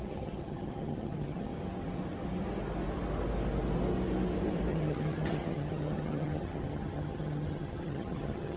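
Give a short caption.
Steady low mechanical hum.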